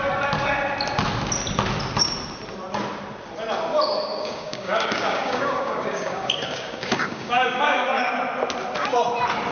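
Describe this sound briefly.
Basketball game in a sports hall: the ball bouncing on the floor, sneakers squeaking and players calling out, all echoing in the hall.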